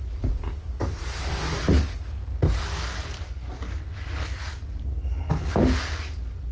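Kittens scampering over a fabric-covered floor and cat tree: scratchy rustles of claws and paws on fabric in short bursts, with a few sharper thumps about one and a half, two and a half and five and a half seconds in.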